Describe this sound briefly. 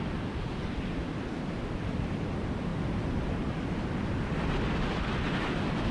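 Surf washing ashore, with wind buffeting the microphone.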